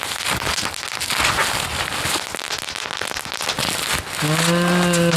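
Bubble wrap being squeezed and twisted by hand, a dense run of irregular sharp pops. Near the end a man's voice holds a single note for about a second.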